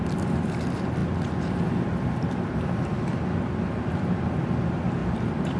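Steady low room rumble, like ventilation noise, with a few faint soft clicks as two people bite into and chew chicken wings.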